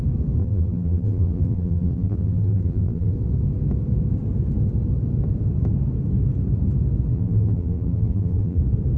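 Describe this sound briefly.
Strong wind rumbling over the microphone, with a steady faint hum underneath.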